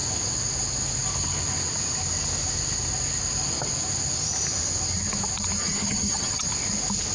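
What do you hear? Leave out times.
Steady high-pitched insect chorus, an unbroken drone on two high pitches, with a few sharp clicks and some short faint chirps scattered through it.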